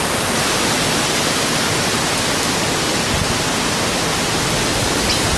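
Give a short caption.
Steady outdoor background hiss among eucalyptus foliage.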